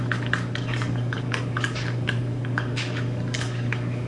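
Metal spoon stirring powdered peanut butter and oat milk in a small plastic container: quick, irregular light clicks and scrapes, several a second.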